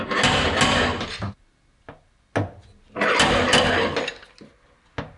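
Hand body-repair tools working a low spot out of a Porsche 911 GT3 RS's dented sheet-metal side panel, in two long bursts of metal-on-metal scraping and clatter of about two seconds each, and a short one near the end.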